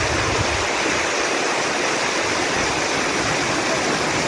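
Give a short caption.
River water rushing steadily.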